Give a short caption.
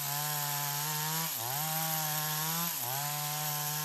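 Stihl two-stroke chainsaw ripping a log lengthwise.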